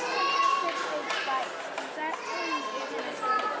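Children's high-pitched voices talking and chattering in a large room, with no clear words.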